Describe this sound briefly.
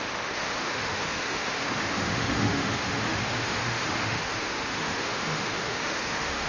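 Steady rainfall, an even hiss of drops falling on water and the ground.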